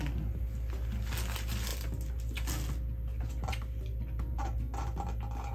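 Eating sounds: a paper-wrapped sausage egg muffin is bitten, with the wrapper crinkling, and then iced coffee is sipped through a straw near the end. A steady low hum runs underneath.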